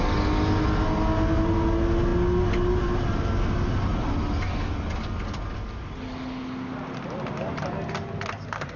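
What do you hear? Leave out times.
Porsche Boxster S race car's 3.2-litre flat-six engine heard from inside the cabin, accelerating hard through the gears, its pitch climbing and dropping back at each upshift.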